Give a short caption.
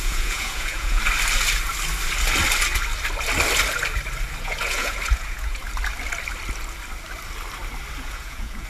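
Muddy water splashing and sloshing as a person crawls out of a corrugated pipe and through a mud pit.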